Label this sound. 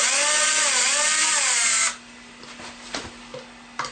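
cordless drill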